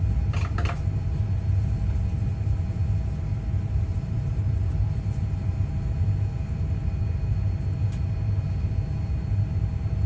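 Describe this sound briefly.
Steady low rumble inside the cabin of a Boeing 787-9 rolling on the ground at night, engines and wheels at taxi.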